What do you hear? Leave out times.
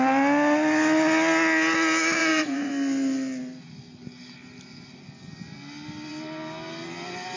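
Sport motorcycles lapping a racetrack, their engines revving up through the gears and dropping in pitch at each shift as they pass.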